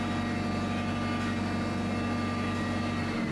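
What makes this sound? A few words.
forklift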